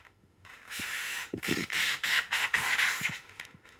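Clear protective plastic film being peeled off a PC case's glass side panel: a crackling, tearing hiss that breaks off briefly just after the start, then runs again for about two and a half seconds.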